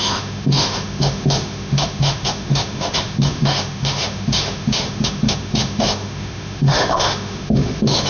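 Dry-erase marker writing on a whiteboard: faint squeaks and taps in many short, irregular strokes as equations are written out.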